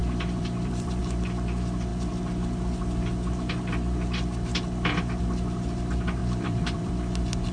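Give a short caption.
Hamster nibbling and chewing a treat held in its paws.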